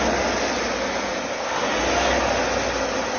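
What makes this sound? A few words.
rowing machine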